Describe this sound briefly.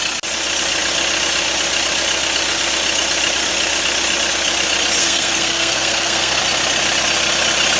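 Water gushing from two tube-well discharge pipes into a concrete channel, over the steady running of a Massey Ferguson tractor engine that drives both pumps through a shaft and belts.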